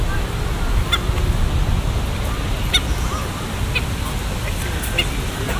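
Geese honking in scattered short calls over a steady low background rumble.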